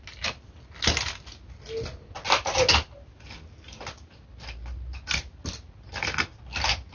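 Wooden toy train cars clicking and knocking together and against the wooden track as they are handled and pushed along by hand: a scatter of short, sharp clacks, loudest about one and two and a half seconds in.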